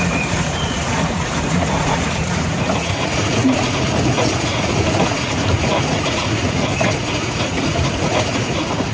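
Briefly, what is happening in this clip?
Hand-cranked meat grinder mincing beef tripe.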